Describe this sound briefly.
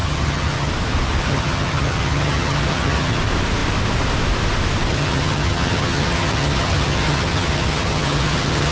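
Pacific Ocean surf breaking along the shore, heard as a steady, even rush with no single wave crash standing out.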